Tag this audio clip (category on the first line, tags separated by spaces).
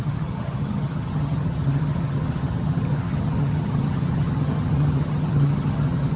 Sound effects > Vehicles
chopper copter flying helicopter ZoomF3